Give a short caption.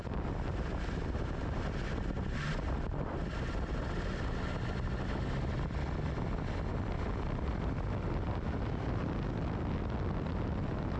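Steady wind rush on the microphone of a motorcycle riding at speed, with the bike's engine noise underneath.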